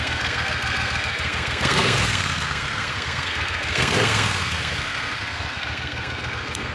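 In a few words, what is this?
motorcycle engine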